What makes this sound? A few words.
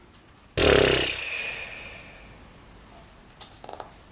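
book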